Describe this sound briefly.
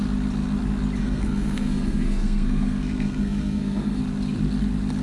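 Aquarium filter pump humming steadily, with a faint trickle of moving water and a few faint clicks.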